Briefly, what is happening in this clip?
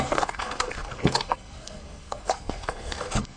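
Dog chewing and smacking on food fed from a fork, a run of irregular sharp clicks.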